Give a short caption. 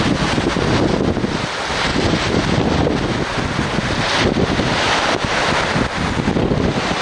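Wind buffeting the camera microphone over small waves washing on a sandy lake shore.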